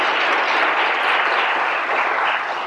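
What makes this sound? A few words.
applause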